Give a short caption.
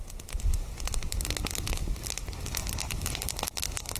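Wood campfire crackling and popping in a dense irregular run.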